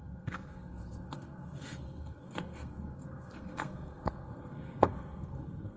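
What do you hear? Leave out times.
A few light clicks and taps, about six in all, from a small plastic food-colouring bottle and its cap being handled and set down on a tabletop.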